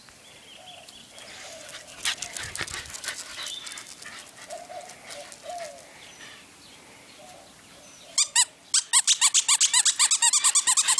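A plush dog toy's squeaker squeezed over and over in a fast run of high squeaks, about nine a second, in the last three seconds.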